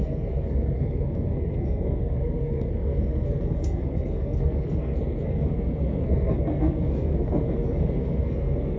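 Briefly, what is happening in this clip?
Steady low rumble of a passenger train running along the track, heard from inside the carriage.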